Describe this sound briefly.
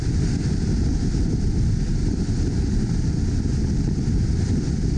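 Steady, low rush of road and wind noise from a car driving at speed, with no break or change.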